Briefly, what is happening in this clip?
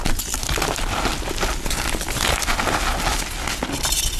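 Hands crushing and breaking coloured gym chalk blocks: a dry, crunchy crumbling with sharp snaps scattered throughout as pieces break off and powder falls.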